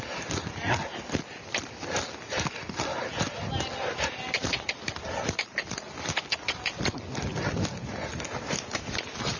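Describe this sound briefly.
Hoofbeats of a young mare being ridden on the soft dirt footing of an indoor arena, a steady repeated beat, with the horse's breathing.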